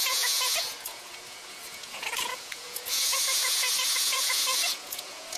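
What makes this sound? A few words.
hiss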